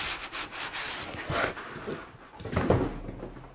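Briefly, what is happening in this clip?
Cardboard and foam packing rubbing and scraping as an eGPU enclosure in thick foam end caps is slid and lifted out of its shipping box, with a couple of knocks.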